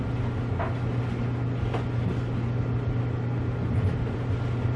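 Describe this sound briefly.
Laundry supplies being handled in a fabric storage bin and on top of a washer and dryer: scattered light knocks, clicks and rustles of plastic containers being moved and set down.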